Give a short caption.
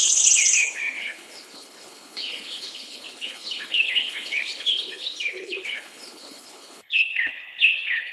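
Songbirds chirping and singing in short repeated phrases, some falling in pitch.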